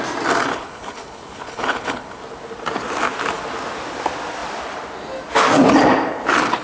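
Asphalt shingle being cut by hand on a plywood board: faint scraping strokes, then a louder rasping scrape lasting about a second, about five seconds in.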